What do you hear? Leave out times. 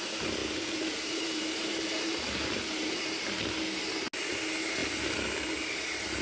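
Electric hand mixer running steadily at one speed, a constant motor hum with the beaters churning through eggs and sugar as they are whipped into a pale froth.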